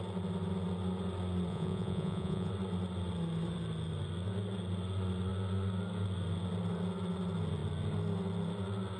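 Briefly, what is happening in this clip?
Quadcopter's electric motors and propellers whirring steadily, heard close from the onboard camera.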